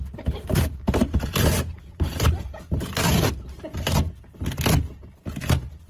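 Cardboard box being torn open by a dog, in a string of short ripping, crunching tears about every half second.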